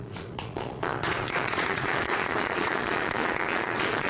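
Audience applauding: a few scattered claps, then full applause from about a second in.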